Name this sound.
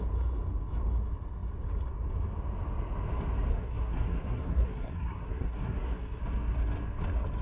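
motorcycle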